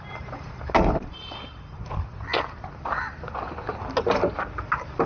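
A pickup truck's cab door slammed shut about a second in, followed by footsteps and a run of light metallic clicks and knocks as the bonnet is unlatched and lifted.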